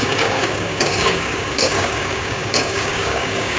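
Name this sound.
stir-frying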